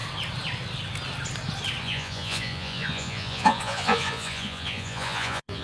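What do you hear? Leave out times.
Chickens clucking and calling, a run of short falling calls.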